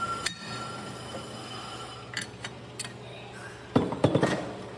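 Brake lathe running with a steady low hum after a sharp click about half a second in, its brake disc coming to rest. About four seconds in, a quick run of loud metallic clinks and knocks as the disc and chuck are handled.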